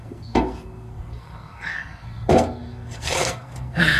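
Two sharp knocks on a metal table, about two seconds apart, each with a short metallic ring, the second the louder, as things are set down on it; rustling in between over a steady low hum.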